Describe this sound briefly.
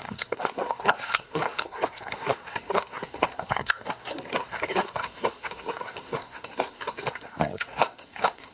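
Close-miked eating of jjamppong jjageuli, a spicy seafood noodle stew: continuous wet chewing and smacking mouth sounds.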